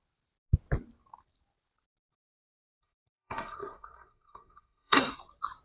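Close-up eating sounds: chewing and mouth smacking on fried street snacks, in two short clusters in the second half. Two short thumps come about a second in.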